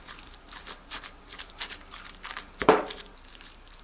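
Wooden spoon stirring and mashing rice with tuna and mayonnaise in a ceramic bowl, giving soft sticky squishes and light scrapes. There is one louder knock of the spoon against the bowl a little before the end.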